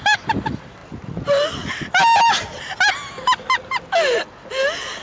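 A woman laughing hard in repeated short, high-pitched bursts, the pitch bending up and down, with brief pauses between.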